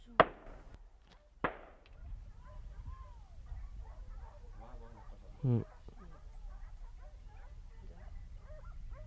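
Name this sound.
gunshot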